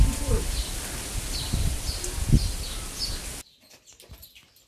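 Birds chirping over and over above a low, uneven rumble of outdoor noise. The sound drops suddenly to much quieter about three and a half seconds in.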